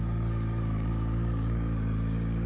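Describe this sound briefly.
Yamaha YZF inline-four sportbike with an aftermarket Coffman's exhaust idling steadily and loudly, its pitch holding almost level throughout.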